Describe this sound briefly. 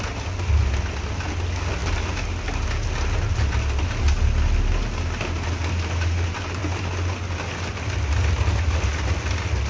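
Steady rain falling, with a deep low rumble swelling and fading underneath it.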